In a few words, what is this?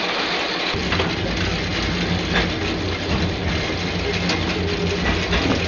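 bobbin winder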